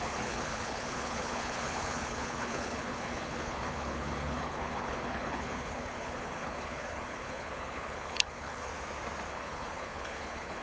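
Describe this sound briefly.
A ChME3 diesel shunting locomotive's six-cylinder diesel engine runs steadily as it hauls a couple of wagons away, slowly growing fainter.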